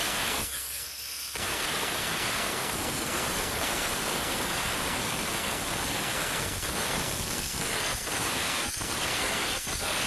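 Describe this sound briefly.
Handheld angle grinder grinding a white stone elephant statue: a loud, steady hiss of the disc on stone.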